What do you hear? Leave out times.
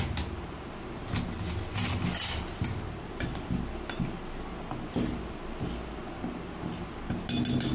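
A steel spoon and sieve knocking and scraping against a stainless steel bowl of rice flour as the flour is stirred.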